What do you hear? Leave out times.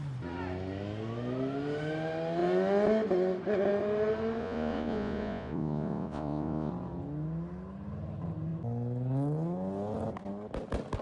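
Car engine accelerating hard along the street.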